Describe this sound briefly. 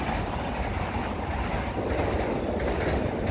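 Container freight train passing on a steel girder bridge, its wheels clattering over the rail joints in a steady clickety-clack over a low rumble.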